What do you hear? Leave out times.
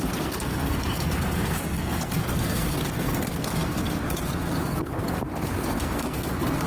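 Loaded platform hand cart rolling over asphalt: its small hard wheels rumble and rattle continuously, with the stacked books and box clattering on the deck.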